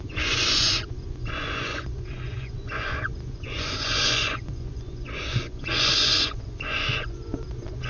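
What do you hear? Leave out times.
Barn owl nestlings' raspy hissing calls.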